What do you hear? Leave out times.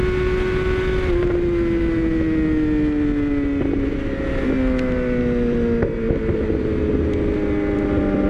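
Suzuki GSX-R sportbike's inline-four engine heard from the rider's seat while riding, with wind noise. The engine note holds fairly steady with a few small steps down.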